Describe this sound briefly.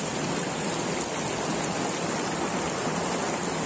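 Shallow, clear stream flowing steadily over stones and small riffles.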